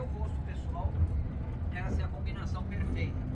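A Volkswagen Beetle's engine running, heard as a steady low rumble from inside the cabin, with brief fragments of a man's voice over it.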